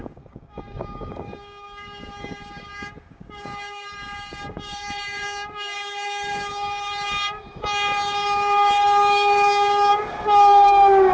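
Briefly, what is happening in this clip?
Express train sounding its horn in several long blasts as it approaches.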